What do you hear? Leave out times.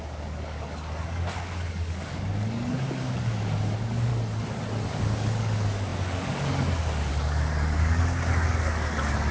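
An off-road vehicle's engine running under load, its pitch rising and falling in steps as it is revved, growing steadily louder over a constant rushing noise.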